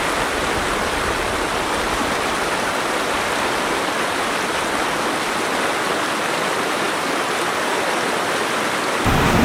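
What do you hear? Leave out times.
Rushing mountain water, a steady even rush.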